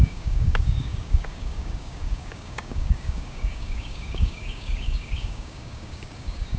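Wind rumbling in gusts on the microphone. A small songbird twitters once, in the middle, and there are a few sharp clicks.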